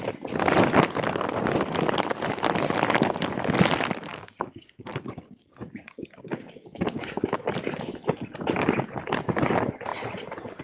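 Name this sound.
footsteps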